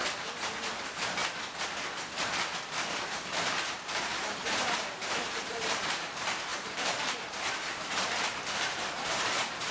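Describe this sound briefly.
Power looms weaving cloth, running with a loud, steady, rapid mechanical clatter.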